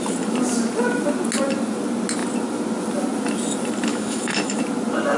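A few light clicks over faint room noise, about a second and a half, two and four seconds in.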